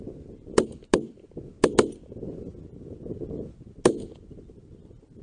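Five sharp shotgun shots: two close together about a second in, a quick pair around two seconds in, and a last one near four seconds. Wind rumbles on the microphone underneath.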